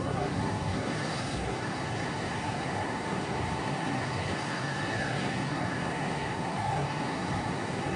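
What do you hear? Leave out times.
Semac SM-TJ-1220 CNC wood lathe running, its spiral cutter head spinning beside a square wooden blank.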